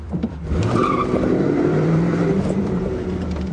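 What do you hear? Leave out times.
A Pontiac Firebird's engine running steadily at low revs.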